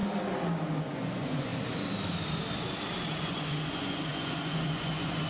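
Turbocharged 6.0-litre LQ4 V8 running low on a chassis dyno just after a pull, with a high whine that falls steadily in pitch as it winds down. The sound cuts off suddenly near the end.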